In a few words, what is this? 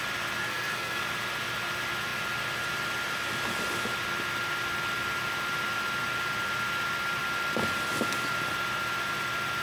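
background hiss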